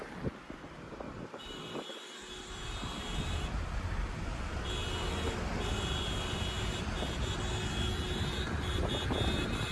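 Road and wind noise of a car driving at speed, heard inside the cabin: a steady rumble that grows louder about three and a half seconds in, with a thin high whine coming and going above it.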